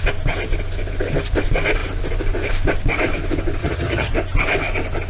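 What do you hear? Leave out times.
Fountain pen with a steel Bock nib scratching across lined notebook paper in quick, irregular strokes of fast handwriting, the nib keeping up with the speed without trouble.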